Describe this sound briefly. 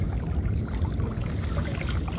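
A Ryobi Smurf 1000 spinning reel cranked steadily to retrieve a cast lure, its faint ticks and clicks scattered over a steady low rush of wind and water.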